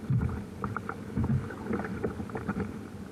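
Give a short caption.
Choppy water lapping and slapping against a kayak hull in a light wind.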